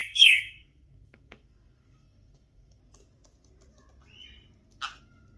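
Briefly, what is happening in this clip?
Pet Alexandrine and Indian ringneck parakeets calling: loud, repeated bursts of rapid shrill notes, each dropping in pitch, mixed with a few rising whistles.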